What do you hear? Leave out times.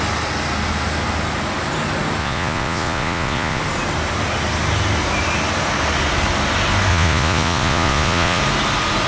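Steady outdoor background noise with a low rumble of distant road traffic that swells and fades a few times.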